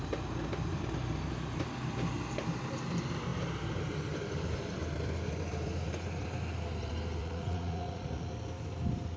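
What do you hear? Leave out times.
Diesel engine of a John Deere farm tractor running steadily while its front dozer blade pushes and spreads crushed-stone aggregate, with scattered sharp clicks and crunching of the stones.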